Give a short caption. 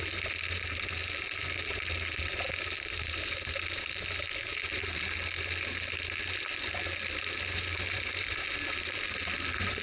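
Underwater ambience picked up by a camera in a waterproof housing: a steady hiss thick with fine crackling, over a constant low hum.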